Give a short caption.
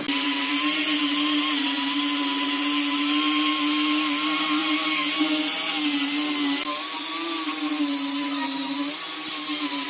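Electric angle grinder with a sanding pad running steadily, sanding a wood-slice and resin tabletop.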